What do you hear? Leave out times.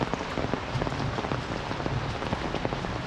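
Heavy monsoon rain falling steadily: a dense, even hiss with many individual drops striking close by.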